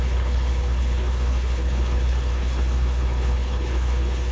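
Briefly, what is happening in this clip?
Towing truck's engine idling steadily, a deep continuous hum that does not change.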